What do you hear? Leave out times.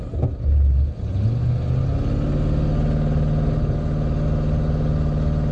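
Drag car's engine, heard from a hood-mounted camera.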